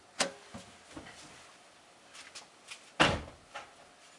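Clicks and knocks through the car's body as the fuel tank is opened off camera to release its pressure: a sharp click about half a second in, a few lighter knocks, and one loud thump a little after three seconds in.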